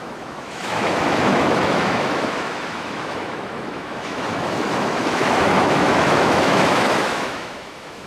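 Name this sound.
ocean waves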